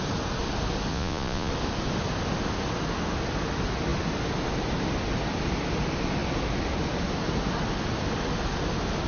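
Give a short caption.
Steady rushing of water cascading through a forced-draught cooling tower's fill.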